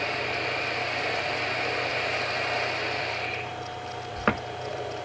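E-cigarette being drawn on: a steady hiss and sizzle of air pulled through the atomizer over the firing coil, ending about three seconds in. After that it is quieter, with a single sharp click about four seconds in.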